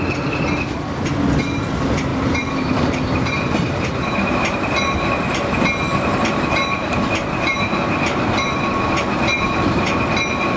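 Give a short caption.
Vintage passenger train coaches rolling along the track, with a steady rumble and repeated wheel clicks over the rail joints.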